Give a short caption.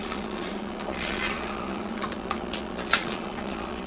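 Plastic spiral vegetable slicer at work on a peeled potato: a few scattered clicks and knocks as the sliding carriage is pushed and sticks.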